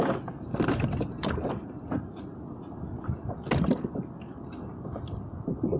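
Irregular knocks, clatter and scraping of fishing gear being handled on a kayak, with the loudest knocks about one second and about three and a half seconds in.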